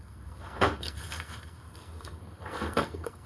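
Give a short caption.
A person biting into and chewing crispy breaded fried chicken close to the microphone, with scattered crunches.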